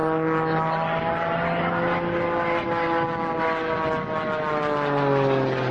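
Propeller-driven aerobatic airplane's engine droning overhead. Its pitch rises slightly and then sinks over the last couple of seconds.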